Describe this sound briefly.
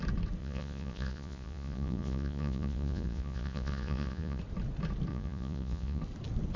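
Wind buffeting the microphone of a moving camera: a steady low rumble with scattered light clicks and ticks.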